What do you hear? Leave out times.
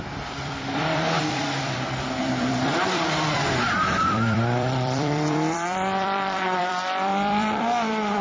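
Autobianchi A112 rally car's four-cylinder engine revving hard, its pitch climbing and dropping over and over as the car accelerates and slows through a tight cone course.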